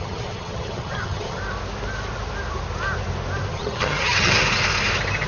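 Frogs calling from a flooded rice paddy: a run of short chirps, about two a second, then a louder noisy burst about three and a half seconds in. A steady low engine drone runs underneath.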